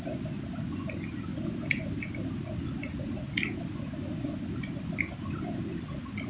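River water gurgling against the rocks: a steady low rush with small drips and splashes scattered through it.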